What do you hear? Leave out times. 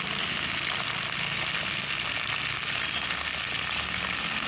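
Small red onions (shallots) with dried red and green chillies sizzling in hot oil in a clay pot.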